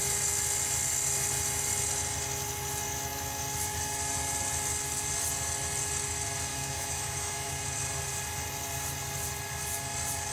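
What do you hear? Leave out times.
Electric winch on a stuck Lada 4x4 (Niva) running steadily with a high motor whine over a low hum as it pays out cable.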